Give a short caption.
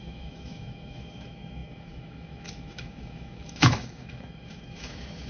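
Hands prying and snapping PLA print pieces off a 3D printer's build plate.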